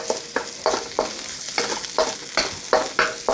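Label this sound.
wok stirring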